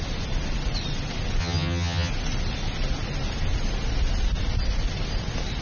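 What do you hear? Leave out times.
Steady, high-pitched drone of insects, unbroken throughout, over a low rumble.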